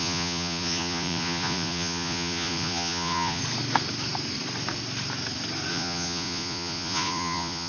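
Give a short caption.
Outdoor natural ambience: a steady high-pitched drone throughout.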